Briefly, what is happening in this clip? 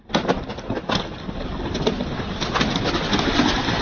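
Water-filled modelling balloons bursting under a car tyre.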